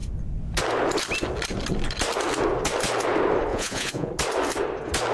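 Volley of shotgun fire from several duck hunters shooting at incoming ducks: a rapid string of shots with echoing tails, starting about half a second in and lasting some four seconds.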